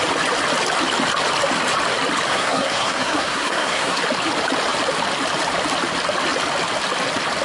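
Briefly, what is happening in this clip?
Small woodland brook running over a low cascade of mossy wood and stones.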